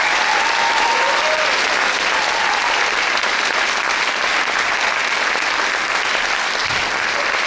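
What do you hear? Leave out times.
Large audience applauding steadily, a dense even sound of many hands clapping, with a few voices calling out over it.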